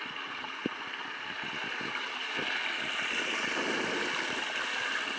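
Seawater washing and trickling among flat shoreline rocks, a steady rush that grows louder about halfway through. A single sharp click comes about a second in.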